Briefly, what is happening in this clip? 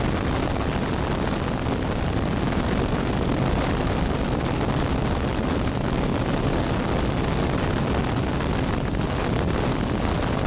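Radio-controlled model airplane in flight, its motor and propeller running steadily just in front of the onboard microphone, with wind rushing over the mic.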